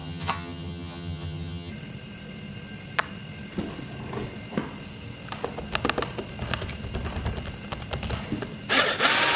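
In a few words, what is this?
drill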